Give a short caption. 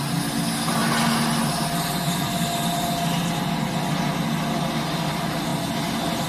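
Vacuum dispersing mixer's motor-driven equipment running.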